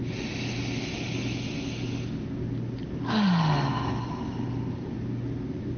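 A woman's deep breath: a slow, faint inhale lasting about two seconds, then about three seconds in, a louder exhale let out as a voiced sigh falling in pitch.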